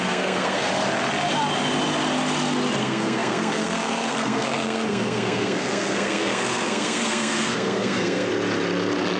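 Engines of several dirt-track cruiser-class race cars running at race speed together, their pitches overlapping and shifting.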